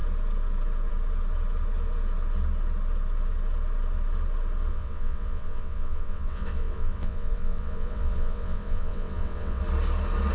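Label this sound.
telehandler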